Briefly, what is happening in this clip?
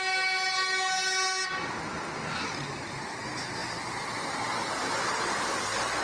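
Street traffic noise.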